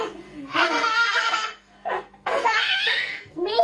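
Toddler belly-laughing in high-pitched bursts, two of them about a second long, with shorter laughs at the start and near the end.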